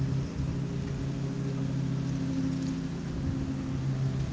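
A steady low machine hum at a constant pitch, like a motor or engine running without change.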